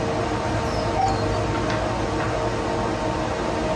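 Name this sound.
cat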